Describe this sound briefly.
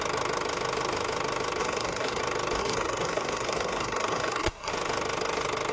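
Ford Transit 2.5 diesel engine idling steadily.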